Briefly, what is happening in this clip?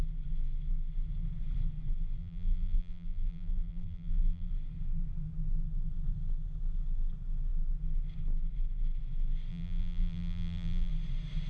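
Dacia Sandero driving along, heard as a steady low rumble of wind buffeting and road noise on the microphone of a camera mounted on the outside of the car.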